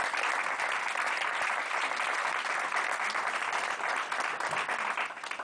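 Audience applauding after a poetry reading, the clapping already under way and dying away near the end.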